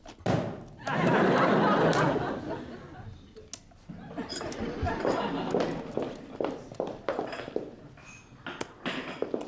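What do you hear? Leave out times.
Porcelain teacups and saucers clinking as they are gathered up from a table.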